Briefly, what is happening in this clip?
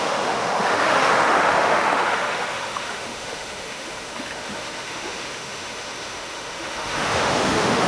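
Sea surf: waves breaking and washing up the shore. Two big waves surge in during the first two thirds.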